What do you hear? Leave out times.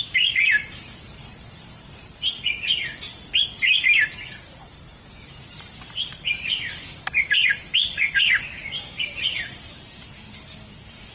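Red-whiskered bulbul singing.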